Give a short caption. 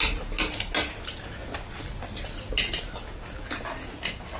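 Eating noodles.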